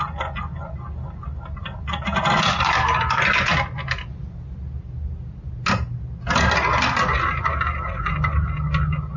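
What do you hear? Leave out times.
Small plastic balls rolling one at a time through a plastic block marble run's tubes and spiral funnels, with rattling and clicking.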